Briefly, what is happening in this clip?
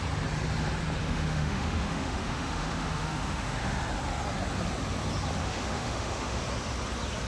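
Road traffic.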